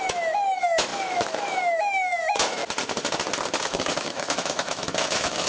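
A vehicle siren wailing, its pitch jumping up and sliding down about twice a second, with a few sharp cracks over it. About two and a half seconds in the siren stops and a string of firecrackers goes off in a rapid, continuous crackle.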